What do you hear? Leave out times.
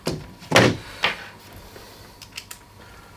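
Sharp knocks and clunks of a metal TV wall bracket and spirit level being handled against the wall.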